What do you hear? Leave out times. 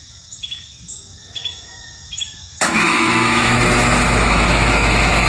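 Steady high trilling of insects with short bird chirps now and then, faint.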